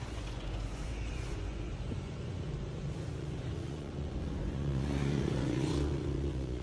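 Motor vehicle engine running steadily, swelling briefly around five to six seconds in, with a few light knocks from cardboard boxes being handled.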